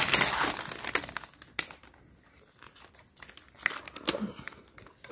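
Paper sandwich wrapper crinkling as the wrap is handled. It is loudest in the first second, then thins to scattered small rustles and clicks.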